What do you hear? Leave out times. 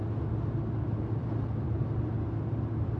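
Steady low drone of a moving vehicle's engine and road noise, heard from inside the cabin.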